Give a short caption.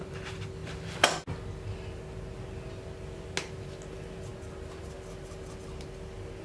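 A few short clicks and knocks of small seasoning jars and plastic containers being handled and set down on a tiled counter.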